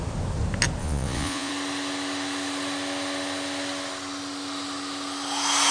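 Vacuum cleaner running with a steady whine, sucking air through a hose into a homemade vacuum-forming box to pull plastic film down over a fishing lure. A low rumble stops about a second in, and near the end a louder rush of hissing air swells for about a second.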